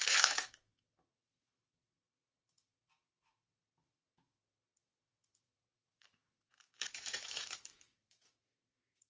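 Crinkling and tearing of a foil hockey-card pack wrapper being opened and handled, in two short spells about a second long: one right at the start and another about six and a half seconds in, with silence between.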